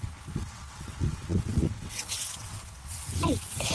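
Low bumps and rustling of a hand-held phone being carried through garden plants, with a rising hiss of brushing or rustling leaves in the second half. A short call that falls in pitch comes near the end.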